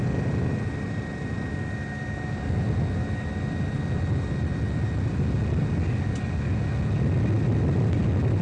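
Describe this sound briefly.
Aircraft engine noise heard on board.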